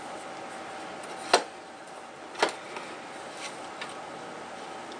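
Two sharp knocks about a second apart, then a couple of faint ticks, as an ex-railway stop sign with a lamp housing on its post is handled, over a faint steady hum.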